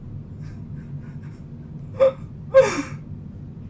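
A woman's two short breathy laughing gasps about two seconds in, the second sliding down in pitch, over a low steady room hum.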